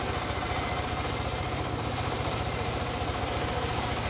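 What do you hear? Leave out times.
Homemade engine-driven circular saw bench running steadily while its blade rips a log lengthwise.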